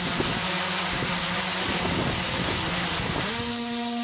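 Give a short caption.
DJI Inspire quadcopter's four motors and propellers whirring steadily on the ground.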